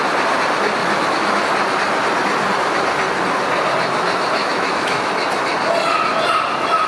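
Model steam locomotive and its passenger coaches running along the layout's track, a steady rolling clatter of wheels and running gear.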